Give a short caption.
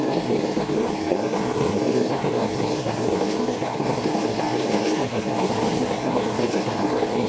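Diesel locomotive engine hum growing louder as a Pakistan Railways express approaches.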